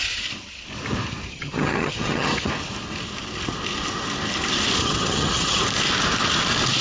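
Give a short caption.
Snow scraping and hissing under a rider's edges on a groomed piste, with wind rushing over a helmet-mounted microphone. It grows louder as the rider picks up speed.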